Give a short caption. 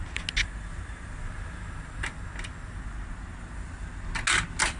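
Sharp clicks from the cassette deck of a Sencor S-4800 stereo boombox as its keys are pressed.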